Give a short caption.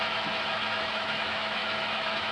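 Home-movie film projector running: a steady mechanical whirr with a constant hum.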